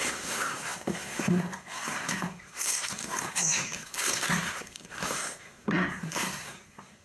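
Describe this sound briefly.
A cardboard shipping box being cut open and unpacked: scissors slitting packing tape, with cardboard flaps and packaging rustling and scraping in irregular bursts. Several sharp knocks come as boxes are handled and set down on a wooden table.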